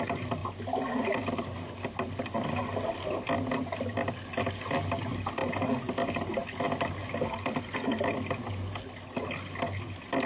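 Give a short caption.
Sea kayak moving through choppy sea: water sloshing and slapping against the hull, with irregular small splashes and knocks.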